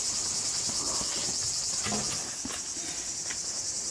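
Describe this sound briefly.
Steady high chirring of a summer insect chorus.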